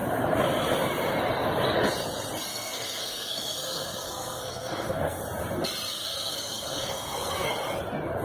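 Loaded iron-ore gondola wagons of a freight train rolling past on the rails, a steady rushing noise with a hiss over it.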